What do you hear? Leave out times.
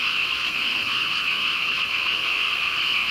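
A dense, steady chorus of many frogs calling.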